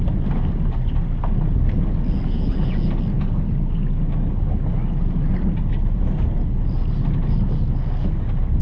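Steady low rumble of a small boat under way at trolling speed, from the outboard motor and water along the hull, with scattered light knocks from the gear aboard.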